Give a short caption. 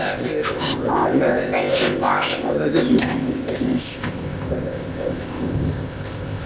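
Knife slicing leeks on a plastic cutting board.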